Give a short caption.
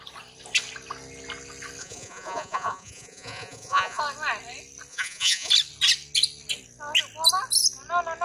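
Water splashing and dripping in a metal basin as a baby monkey is dipped and washed by hand, with high-pitched squeals and cries from the monkey.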